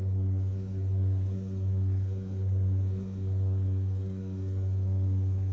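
Turboprop airliner's engines and propellers droning as heard inside the cabin during the climb after takeoff: a loud, steady low hum that swells and dips in a slow even throb about once a second, the beat of propellers turning slightly out of step.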